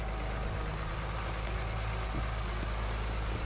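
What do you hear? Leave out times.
A large swamp buggy's engine running as the buggy drives over marshy ground, a steady low note that steps up or down a few times.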